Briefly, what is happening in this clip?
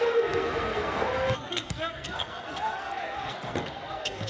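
Live basketball game sound in a gym: a ball dribbling on the hardwood.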